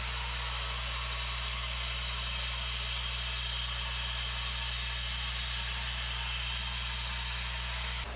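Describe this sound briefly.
Vibratory bowl feeder running: a steady low hum with the continuous rattle of loose plastic clips jostling along its spiral feed track.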